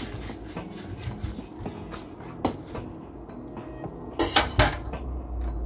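Kitchen knife knocking and scraping on a wooden cutting board while scoring raw chicken leg quarters, with light handling knocks and a louder clatter about four seconds in.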